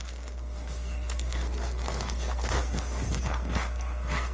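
A kitchen knife sawing through a toasted-bread sandwich, crisp crunching and crackling as the toast crust is cut.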